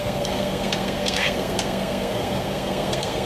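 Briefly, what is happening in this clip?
A steady low hum, with a few faint, short taps from handling salmon fillets and a basting brush on a metal baking sheet.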